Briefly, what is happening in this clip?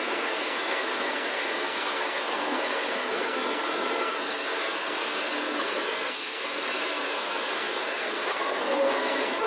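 Industrial sawmill band saw cutting lengthwise through a log, a steady, unbroken sawing noise from the blade in the wood.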